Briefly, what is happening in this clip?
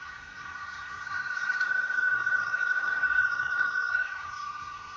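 A faint, steady high-pitched whine made of a few pure tones over low hiss.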